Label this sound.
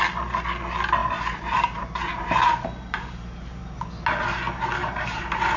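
spoon stirring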